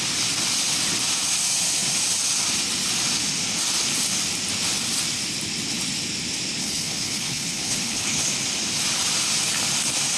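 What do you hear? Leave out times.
Tall grass and dry stalks rustling and swishing as they are pulled and gathered by hand, in several louder bursts over a steady hiss.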